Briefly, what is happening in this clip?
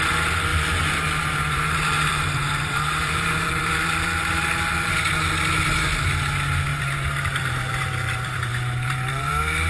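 Snowmobile engine running under way, with wind rushing past.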